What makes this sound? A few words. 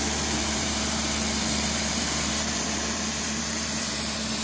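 diesel compressor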